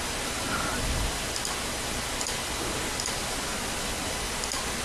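Four faint computer-mouse clicks, spaced about a second apart, over near silence.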